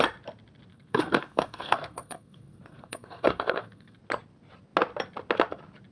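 Steel sockets and tools of a socket wrench set clinking against each other and knocking into the plastic case as they are pressed back into their slots, in irregular clusters of sharp clicks, a few with a brief metallic ring.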